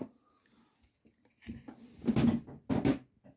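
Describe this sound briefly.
Small cardboard perfume sample packs being handled and set down on a towel: about five soft knocks and rustles.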